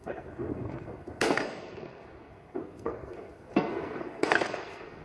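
New Year's Eve fireworks and firecrackers going off: about half a dozen sharp bangs at irregular intervals, each echoing and trailing off. The loudest comes about one and a half seconds in.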